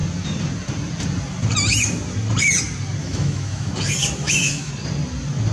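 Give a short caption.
Young long-tailed macaques squealing: five short high-pitched squeaks, some sweeping upward in pitch, over a steady low rumble.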